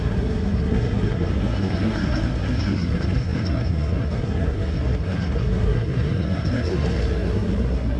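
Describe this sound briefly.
Dirt late model race car's V8 engine running steadily at low speed, about 28 mph, heard from inside the open cockpit together with road and wind noise.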